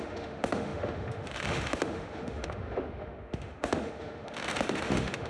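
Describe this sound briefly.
Aerial fireworks bursting in quick succession.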